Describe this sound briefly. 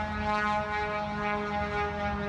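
Excavator running: a steady high-pitched whine over a low engine rumble, holding one pitch and swelling slightly in level.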